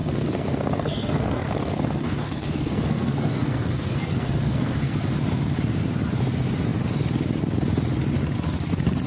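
Many motorcycles, largely Royal Enfield single-cylinder bikes, riding together at cruising speed: their engines blend into one steady, dense drone with no single bike standing out.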